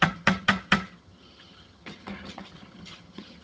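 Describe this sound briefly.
Claw hammer driving nails into timber. About seven blows come in quick succession.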